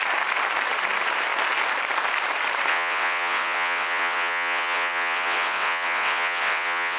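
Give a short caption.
Audience applauding: many hands clapping in a steady, even wash of sound.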